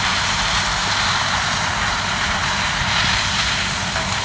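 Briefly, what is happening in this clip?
Broussard 223 double-row wholestalk sugarcane harvester cutting cane at a distance, a steady mechanical drone, with wind buffeting the microphone.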